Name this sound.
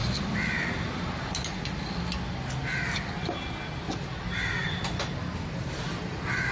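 crow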